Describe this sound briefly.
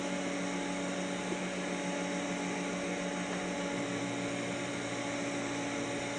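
Steady machine hum with several fixed pitched tones from TIG welding stainless steel tubing at about 55 amps while a pipe positioner turns the tube under the torch.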